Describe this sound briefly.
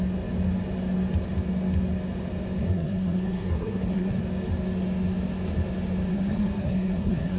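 Inside the cabin of an Embraer E145 with its rear-mounted Rolls-Royce AE 3007 turbofans running at low power before takeoff: a steady drone with a constant low tone over a low, slightly uneven rumble.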